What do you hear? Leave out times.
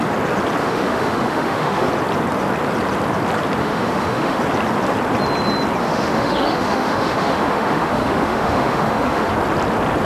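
Steady rushing of a mountain stream.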